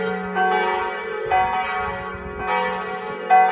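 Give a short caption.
Church bells pealing.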